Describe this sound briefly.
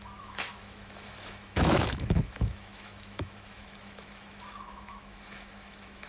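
Clear plastic bag of artificial flowers being handled.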